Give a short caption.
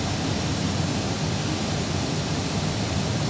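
Steady cabin noise inside an Airbus airliner in flight on approach: an even rush of engine and airflow noise, heaviest in the low range, with a few faint ticks.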